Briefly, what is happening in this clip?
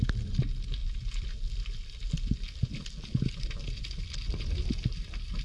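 Underwater ambience heard by a submerged camera over a coral reef: a steady low rumble of moving water with many scattered clicks and crackles.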